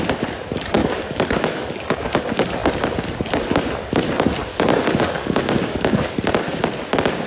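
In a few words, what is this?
fireworks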